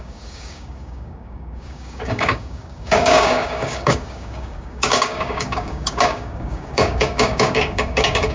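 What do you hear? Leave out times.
A ratchet wrench clicking as it works the clamp bolt of a manual sheet-metal brake, mixed with metallic clanks and knocks from the brake's clamping bar and the galvanized steel sheet. The clicks come in quick runs through the first two-thirds.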